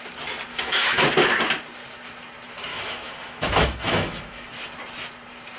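Two short bursts of rustling and knocking, about half a second in and about three and a half seconds in, the second with a low thud: a spinning reel being handled and wiped with a paper towel on a workbench.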